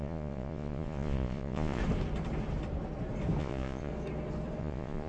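Scania L94UB single-deck bus, its rear-mounted nine-litre five-cylinder diesel running steadily as the bus drives, heard from inside the saloon. A louder rushing noise comes about one and a half seconds in.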